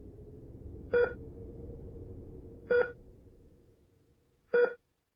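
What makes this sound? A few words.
heart monitor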